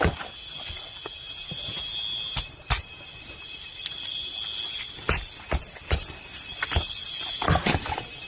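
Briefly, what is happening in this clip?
Machete blade chopping at an upright wooden pole: irregular sharp knocks.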